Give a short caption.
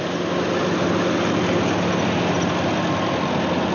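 Farmall tractor engine running steadily while the tractor is driven, heard close up with a steady rushing noise over it.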